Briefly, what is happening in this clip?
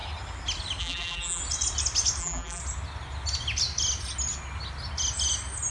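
Small songbirds chirping and singing, many short high calls and trills overlapping throughout, over a low steady rumble.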